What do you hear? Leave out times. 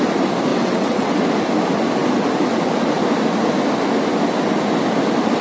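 Glacial meltwater waterfall and the torrent below it rushing over boulders: a steady, loud rush of water.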